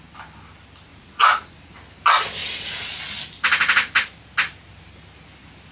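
A match struck on the box twice: a short scrape, then a second strike about a second later that catches with a hiss lasting about a second. A quick run of light clicks and a single click follow.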